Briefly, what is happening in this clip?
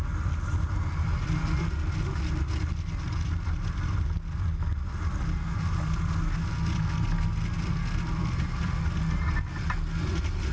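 Kitfox light aircraft's engine and propeller running steadily, a loud low rumble, while the plane is on the ground on a sandy creek bed.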